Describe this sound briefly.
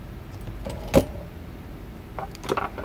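Handling noise from a cordless drill's opened battery pack and small hand tools.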